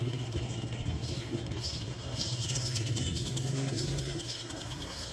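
Water in a plastic tub splashed and stirred by hand around a toy RC off-road truck, over a steady low hum that stops about four seconds in. A fast, regular high chirping runs through the second half.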